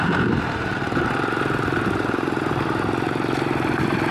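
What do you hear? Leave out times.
Kubota M6040SU tractor's four-cylinder diesel engine running steadily as it tows a loaded trailer, with scattered knocks and clatter.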